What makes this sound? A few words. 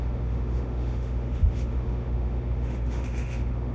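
tower fan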